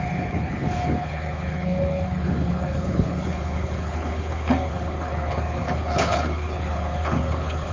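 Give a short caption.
Daewoo 130W-V wheeled excavator's diesel engine running steadily, with a hydraulic whine that steps up and down in pitch as the bucket digs, swings and lifts soil.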